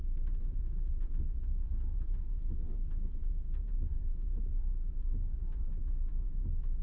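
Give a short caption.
Low, steady rumble of a car's engine and road noise heard inside the cabin as the car crawls and idles in slow traffic.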